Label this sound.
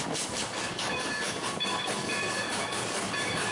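steam whistle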